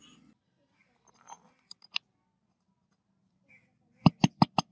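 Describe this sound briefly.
Metal drill parts being handled and fitted by hand: a few light clicks.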